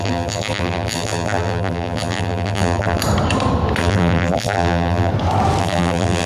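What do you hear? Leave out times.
A steel spanner clinking against the bolts and body of a motorcycle's front brake caliper as it is loosened. The clinks are sharp, irregular and ring briefly.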